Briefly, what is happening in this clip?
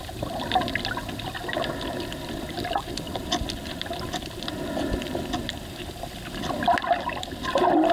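Underwater sound of a reef picked up by the camera.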